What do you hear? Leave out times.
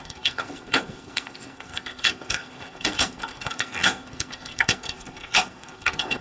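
A small hand tool scraping and picking at old hard seam sealer and rust debris in the steel rear window channel of a 1966 Ford Falcon: irregular scratches and sharp clicks, with a few louder knocks.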